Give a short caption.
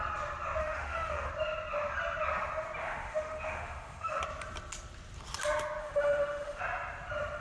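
A pack of deer hounds baying in full cry on a deer's trail, several voices overlapping in long, drawn-out bawls.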